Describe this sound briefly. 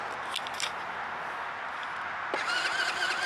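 A few light clicks.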